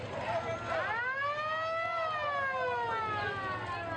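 A siren sounding one long wail: it rises quickly about a second in, then slowly falls in pitch.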